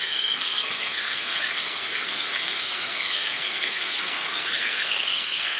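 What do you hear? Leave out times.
7MAGIC high-speed brushless hair dryer blowing on speed two, hottest setting, while drying hair. The footage is sped up eightfold, so the airflow hiss and motor whine come out as a high, wavering squeal.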